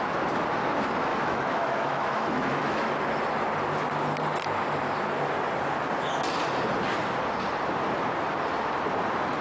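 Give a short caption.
Steady rushing background noise of a covered tennis hall.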